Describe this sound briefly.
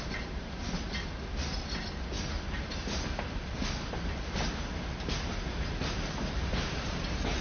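Freight train rolling on the rails.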